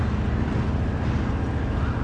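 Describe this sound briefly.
Steady low mechanical drone with a constant hum.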